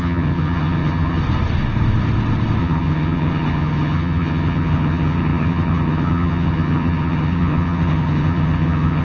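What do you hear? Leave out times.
Car at highway cruising speed: a steady low engine drone under wind and tyre noise.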